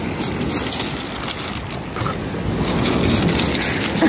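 Small waves breaking on a shingle beach and washing over the pebbles, a steady hiss with a rattle of stones, swelling about three seconds in.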